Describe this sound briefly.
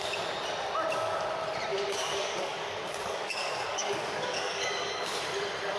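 Busy badminton hall: shuttlecocks struck by rackets on several courts as a stream of sharp clicks, sneaker squeaks on the court floor, and background voices, all echoing in the large hall.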